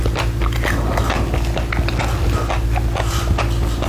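Close-miked chewing of frozen basil seed ice: many small, irregular crunches and crackles as the icy seeds break between the teeth, over a steady low hum.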